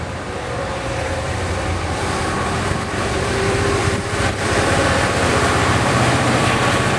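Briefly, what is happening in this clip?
Two DRS Class 66 diesel locomotives, EMD two-stroke V12 engines working hard, hauling nuclear flask wagons through a station at speed, with the wheels clicking and rumbling over the rails.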